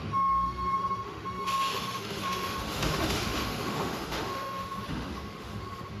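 Garbage truck tipping its body to dump a load of trash, its engine running under a steady high whine. About one and a half seconds in, the trash slides out with a rushing, clattering spill that lasts a few seconds, then eases off.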